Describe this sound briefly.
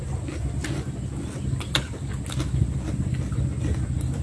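Scattered small clicks and crackles of grilled, crisp-skinned armored catfish being torn apart by hand and eaten, over a steady low hum.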